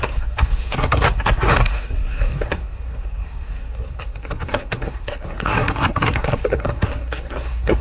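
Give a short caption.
Plastic dash trim being worked by hand: irregular clicks, knocks and scraping as the Toyota Prado's air-conditioning control panel and its plug are fitted and clipped back into the dash.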